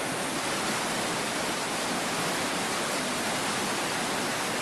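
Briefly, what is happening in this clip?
Mountain river cascading over mossy boulders: loud, steady rushing of white water.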